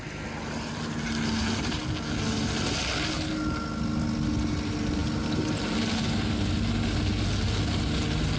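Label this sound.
diesel engine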